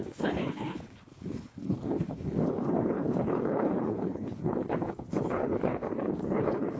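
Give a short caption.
Footsteps crunching through dry grass.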